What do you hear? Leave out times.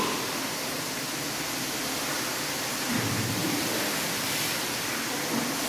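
Steady rush of running water in a marble hammam.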